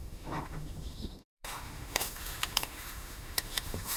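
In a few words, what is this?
spatula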